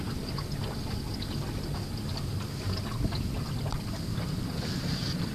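Wind rumbling on the microphone aboard a small open aluminium boat on calm water, with scattered small clicks and one sharper knock about three and a half seconds in.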